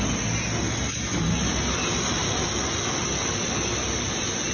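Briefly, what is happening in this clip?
Handheld fibre laser welding torch hissing steadily while welding stainless steel, the hiss of its shielding gas.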